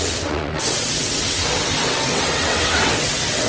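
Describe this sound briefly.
Compressed-air paint spray gun hissing as it sprays paint onto a car body panel.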